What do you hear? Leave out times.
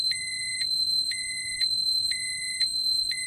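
Radiation dosimeter alarm.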